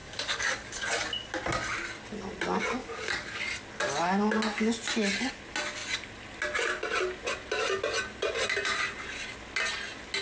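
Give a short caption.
A utensil scraping and clinking against a stainless steel pot as thick creamy sauce is scraped out into a pan of shredded chicken and vegetables.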